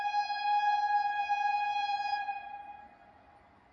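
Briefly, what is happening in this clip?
Indian Railways WAP-7 electric locomotive's horn sounding three long blasts as it approaches. The last blast drops in pitch as the locomotive passes close by, and the rumble of the train and its coaches follows.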